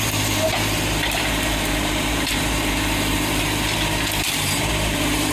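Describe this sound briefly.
Engine of a stand-on mini track loader running steadily.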